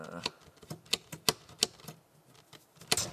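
A run of about ten sharp, irregular clicks and knocks from a boat's hatch latch and lid being worked by hand, after a short grunt-like vocal sound at the start.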